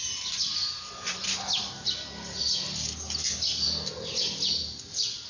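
Small birds chirping: many short, high calls, several sweeping downward, repeated throughout. A faint low hum sits under them for a few seconds in the middle.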